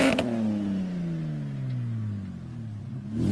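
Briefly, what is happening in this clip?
A 4WD's engine revving hard under load as it climbs a steep dirt bank, wheels spinning in the loose dirt.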